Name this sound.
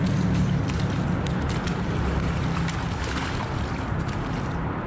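traffic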